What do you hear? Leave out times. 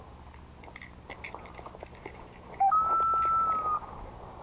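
Footsteps crunching on a gravel track.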